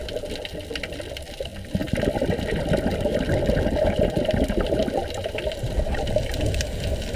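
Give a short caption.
Water splashing and sloshing against a GoPro housing at the surface.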